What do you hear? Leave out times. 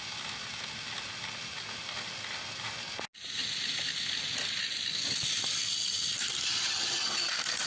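Battery-powered toy train engines on plastic track, pushed nose to nose against each other: a steady whirr of small motors and gears under load, with rattling and clicking on top. The sound breaks off abruptly a few times, with short near-silent gaps between runs.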